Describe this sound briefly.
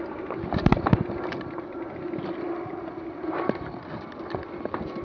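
Mountain bike rolling over a rocky dirt trail: a steady rolling and rattling noise from the tyres and bike.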